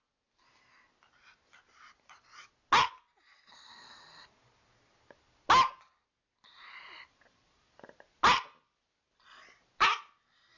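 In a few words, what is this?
dog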